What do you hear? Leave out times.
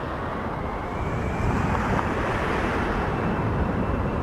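Airbus A340-300's four CFM56 jet engines running at low thrust with a steady whine as it taxis onto the runway.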